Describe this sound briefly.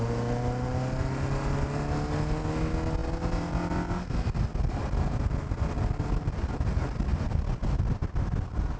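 1999 Honda Civic's engine accelerating hard.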